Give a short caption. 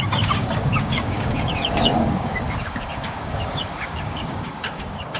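Young pullets clucking and peeping close by, with quick, irregular taps of beaks pecking pellet feed from a galvanized metal feeder pan.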